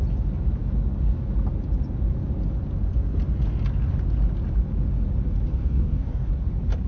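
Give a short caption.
Steady low rumble of a vehicle on the move.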